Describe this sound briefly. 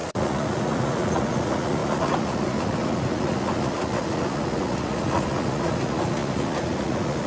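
Tour coach's engine and road noise, a steady drone heard from inside the cabin while it drives.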